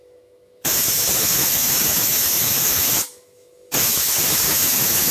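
Prestige pressure cooker whistling: its weight valve lifts and lets out two loud hissing blasts of steam, each about two and a half seconds long, the first about a second in and the second after a short pause. The cooker is at full pressure, and these are the whistles counted to time the rice.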